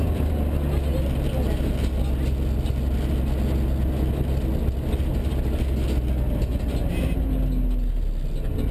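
Mitsubishi Colt CZ3 rally car's engine running steadily under way, heard from inside the stripped cabin. The engine note shifts slightly about three-quarters of the way through.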